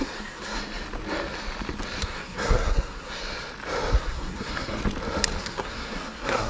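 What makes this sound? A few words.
breathing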